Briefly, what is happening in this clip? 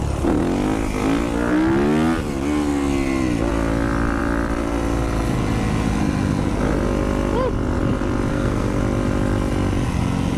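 Yamaha dirt bike engine revving up and falling back again and again as it pulls through the gears.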